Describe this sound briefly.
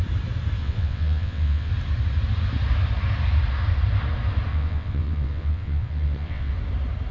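Airbus A330 twin-engine airliner taking off at full thrust.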